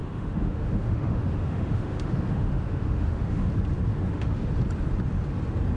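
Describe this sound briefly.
Steady low rumble of a Ford car's engine and tyres heard from inside the cabin while it drives along at low speed.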